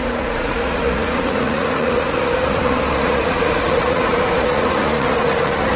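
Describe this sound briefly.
East Coast Class 91 electric locomotive and its train drawing in at a platform: a steady electric drone with a low hum, growing gradually louder as the locomotive comes near.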